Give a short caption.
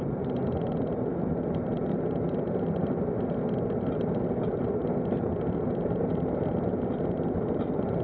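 Steady rumble of a vehicle moving along a road, with road and wind noise on the microphone, and other cars in traffic alongside.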